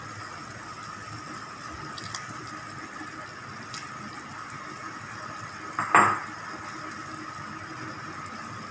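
Tom yam broth bubbling steadily in a stainless steel pot as carrot slices are dropped in, with a few faint clicks and one brief louder sound about five and a half seconds in.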